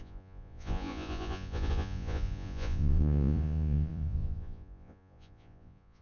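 Turbocharged BMW M52 straight-six in an E30 running through a 3-inch stainless exhaust: a low rumble, then the engine picks up in pitch about half a second in, revs up and down again, and dies away about four and a half seconds in. It dies whenever it is given gas, the sign of an engine that still needs tuning.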